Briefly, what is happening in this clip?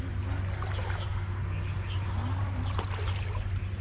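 Insects chirring steadily over a strong low rumble.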